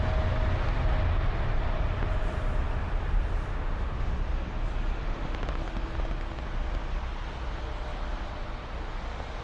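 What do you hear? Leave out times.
Jet airliner engines at takeoff power: a deep rumble with a faint whine that slowly fades away over road traffic noise.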